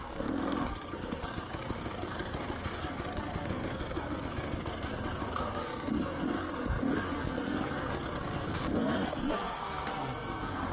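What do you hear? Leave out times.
Enduro dirt bike engine revving up and down over and over as it is worked up and down a rough, stony track. Knocks and clatter from the bike run through it.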